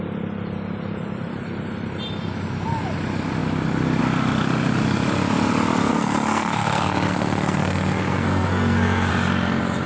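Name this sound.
vehicle engine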